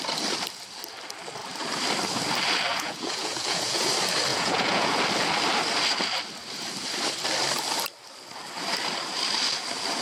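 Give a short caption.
Skis scraping and hissing over the snow with wind rushing over the microphone.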